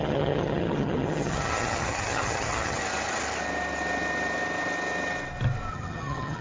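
Helicopter in flight: steady engine and rotor noise with a high turbine whine. About five and a half seconds in there is a thump, followed by a tone that slides down and then back up.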